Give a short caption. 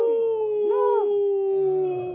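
Several voices howling together, long drawn-out howls that fall slowly in pitch and overlap: people howling alongside a Rottweiler and a 14-week-old Rottweiler puppy joining in with small howls.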